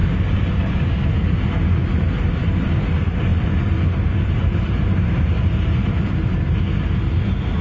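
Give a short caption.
Steady low rumble and hiss of a car driving on a rain-wet road, heard from inside the car.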